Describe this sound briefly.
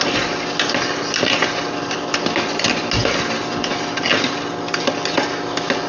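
Kitchen handling noises.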